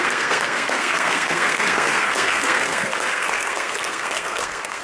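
Audience applauding, a dense patter of clapping that fades toward the end.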